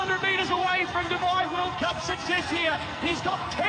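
Speech only: a male race caller's fast, continuous commentary on a horse race, in a high, strained voice.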